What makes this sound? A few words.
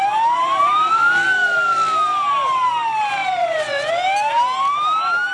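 police siren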